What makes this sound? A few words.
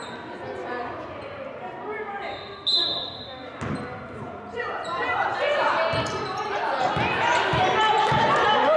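basketball game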